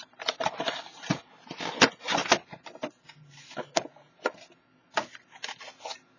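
Cardboard shipping box and shrink-wrapped packaging being handled: irregular rustling, scraping and crackling with sharp clicks as hands work the iPhone 4 box out of the carton.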